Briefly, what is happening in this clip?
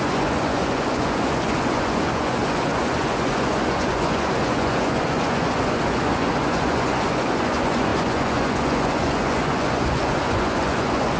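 Steady rain falling, an even hiss of water that holds the same level throughout.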